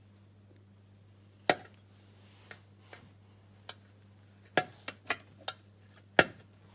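A glass beaker being handled and tilted by hand: a scatter of light clicks and knocks of glass, two of them louder, about one and a half seconds in and near the end. A steady low electrical hum runs underneath.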